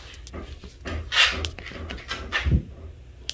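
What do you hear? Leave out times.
Basset hound puppy sniffing and moving about on a hard floor.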